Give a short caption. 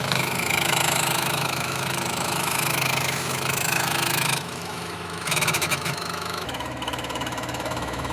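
A power tool running steadily while working wood, with a dense buzzing noise.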